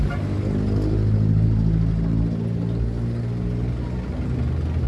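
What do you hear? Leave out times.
Street traffic: vehicle engines running close by.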